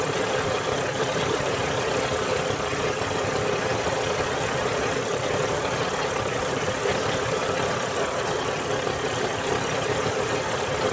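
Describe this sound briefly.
Motorized outrigger boat's engine running steadily while under way at sea.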